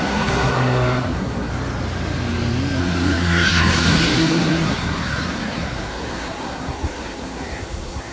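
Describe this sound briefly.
Road traffic passing.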